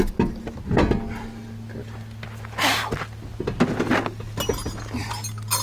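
Hand tools clinking and knocking as they are handled, with the sharpest knock about half a second in, and footsteps scuffing on dirt and gravel midway. A steady low hum starts about a second in and runs on.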